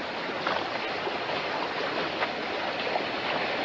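Creek water rushing steadily.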